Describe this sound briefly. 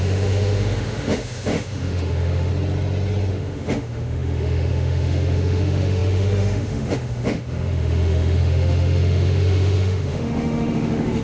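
Semi-truck diesel engine heard from inside the cab, pulling in gear, its note breaking off and coming back again several times as the manual gearbox is shifted.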